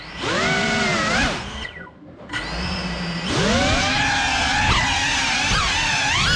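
FPV quadcopter's brushless motors whining, the pitch sliding up and down with the throttle. The whine drops out at the start and again about two seconds in while the downed drone sits on the floor, then spools back up and wavers as it lifts off.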